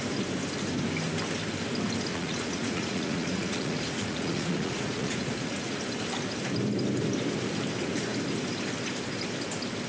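Steady rain with scattered drop ticks, used as an ambient layer in a vaporwave track, over a faint low murmur that swells briefly about seven seconds in.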